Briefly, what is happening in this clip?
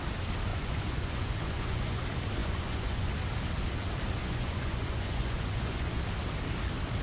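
Large waterfall plunging over a cliff into a river: a loud, steady roar of falling water, heaviest in the deep low end.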